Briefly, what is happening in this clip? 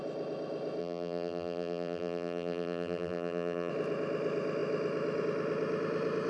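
Truck engine sound from a radio-controlled MAN 8x8 truck hauling a heavy stone load.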